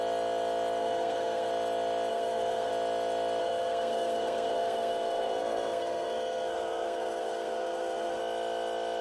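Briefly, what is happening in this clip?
DEWALT FLEXVOLT 60V cordless 2.5-gallon air compressor running to refill its tank.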